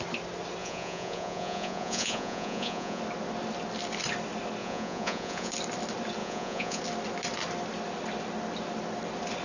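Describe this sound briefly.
Metal spoon scraping raw tuna meat off the bones of a tuna collar: soft, wet, irregular scrapes with sharper clicks now and then.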